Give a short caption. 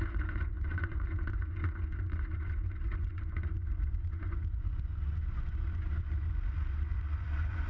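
High-wing single-engine light aircraft's piston engine and propeller running at low power as the plane rolls slowly after landing: a steady low drone with wind rush over the strut-mounted microphone.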